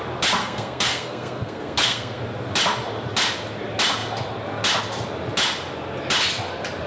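An airsoft pistol firing single shots in steady succession, about eleven sharp cracks, a little under one a second, during timed shooting at a reaction-target unit. Under them runs the steady hum of a busy hall.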